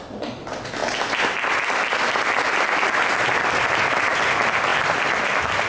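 Audience applauding: a few scattered claps at first, swelling about a second in to full, steady applause.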